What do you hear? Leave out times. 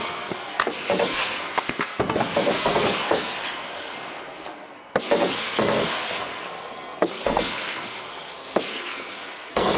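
Sustained heavy gunfire: many rapid shots packed into long, dense runs.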